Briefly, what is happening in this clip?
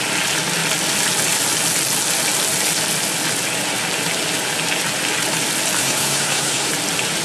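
Water at a rolling boil in a stainless steel pot, making a faint, steady hiss.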